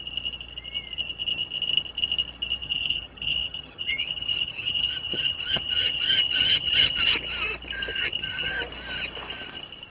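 A falcon calling: a shrill, steady high cry, overlaid in the second half by a fast run of sharp repeated cries, several a second, that fades out just before the end.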